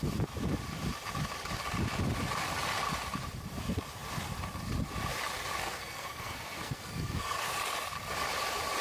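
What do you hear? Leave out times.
Wind buffeting the microphone of a camera carried downhill on skis, mixed with the continuous hiss of skis sliding on hard-packed snow. A steady faint tone runs through it.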